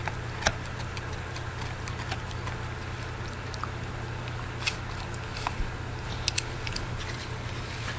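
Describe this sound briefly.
Beagle gnawing on a knotted rawhide bone: irregular wet crunching and sharp clicks of teeth on the hide.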